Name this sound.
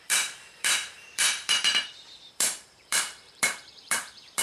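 forge hammering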